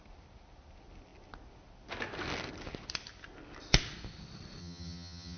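Rustling and a few light clicks as a handheld butane torch is picked up, then one sharp click of its igniter about three and a half seconds in, followed by the steady hiss of the torch burning as it shrinks heat-shrink tubing over a crimped wire terminal.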